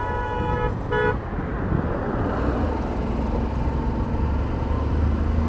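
A vehicle horn sounds and cuts off about half a second in, then gives one short toot. After that there is only the steady low hum of a motorcycle engine at cruising speed, with wind and road noise.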